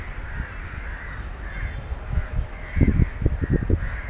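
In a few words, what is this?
crow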